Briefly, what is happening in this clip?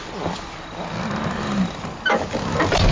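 Thumps and knocks of someone moving about in the cab of a 1973 Chevrolet C10 pickup.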